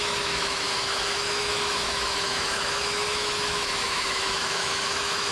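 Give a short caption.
Electric drill running at a steady speed for a long stretch.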